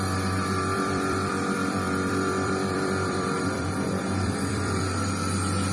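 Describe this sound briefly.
HKI 4025 CNC milling machine running a program with its door closed.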